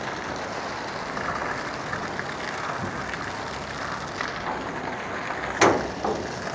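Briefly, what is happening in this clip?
Heavy rain pouring down in strong, gusting wind, with wind buffeting the microphone.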